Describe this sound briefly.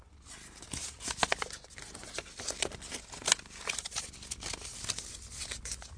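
Close-up paper and cardboard handling: a small cardboard film box opened and a folded paper leaflet unfolded, with crinkling, tearing-like rustles and many small irregular clicks and taps.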